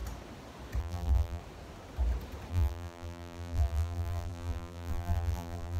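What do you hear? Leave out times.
Typing on a slim white low-profile keyboard.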